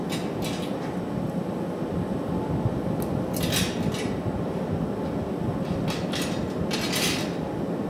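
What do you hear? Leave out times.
Steady roar of glassblowing furnaces and exhaust fans, with scattered metallic clinks and taps of steel hand tools set down and picked up on a steel bench.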